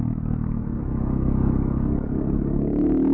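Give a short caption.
A KTM 690 SMC R's single-cylinder engine through an Arrow Thunder slip-on exhaust with its dB-killer fitted, heard from the rider's backpack while riding. The revs climb and fall again and again.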